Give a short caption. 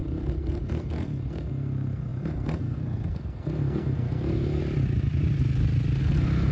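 KTM 450 sport ATV's single-cylinder four-stroke engine being ridden hard on a dirt track, its pitch rising and falling several times as the throttle is opened and closed.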